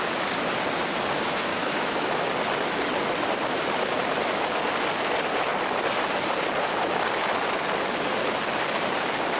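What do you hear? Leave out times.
Steady rush of freefall wind over a helmet-mounted 360° camera's microphones: an even, unbroken roar of noise.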